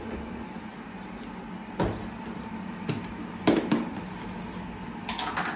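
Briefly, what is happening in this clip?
Kitchen work.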